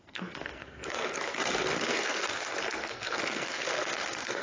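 A Lay's chip bag being pulled open by hand, its plastic crinkling and crackling loudly from about a second in.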